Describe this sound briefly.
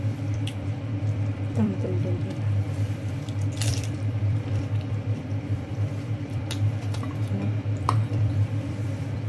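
Close-up eating sounds: lettuce-leaf wraps of rice and chicken handled, bitten and chewed, with a few sharp clicks of tableware, over a steady low hum.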